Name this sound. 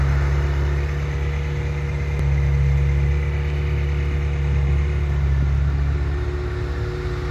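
car engine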